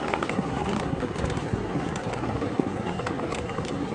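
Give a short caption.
Steady noise of riding along a paved street in traffic, with wind on the microphone and scattered crackles.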